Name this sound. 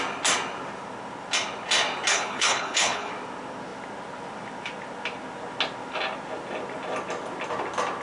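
knocking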